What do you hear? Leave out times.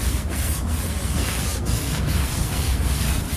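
Rag wiping wood stain conditioner across a bare wooden tabletop. The strokes go back and forth, a faint rubbing hiss that breaks briefly at each turn of the stroke.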